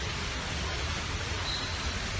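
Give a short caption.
Steady street noise of hiss and low rumble from traffic around the mall's drop-off road.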